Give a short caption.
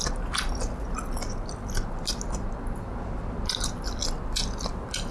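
Close-up eating sounds from noodle soup.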